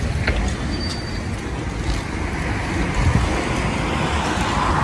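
City street traffic: a steady rumble of passing cars, with a few faint clicks over it.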